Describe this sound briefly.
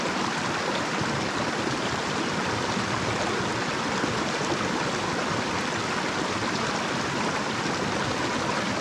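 Small, shallow stream running over a little cascade: a steady rush and babble of flowing water.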